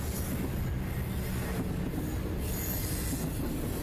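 Freight train of double-stack container cars rolling past: a loud, steady rumble of steel wheels on the rails.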